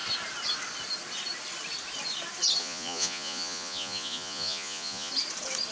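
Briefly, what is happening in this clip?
Wild birds calling: many short, high chirps and twitters throughout.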